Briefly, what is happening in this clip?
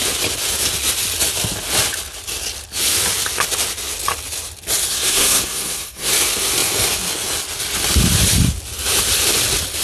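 Thin plastic bags crinkling and rustling as they are pulled and handled, with a few dull thumps of parts being shifted.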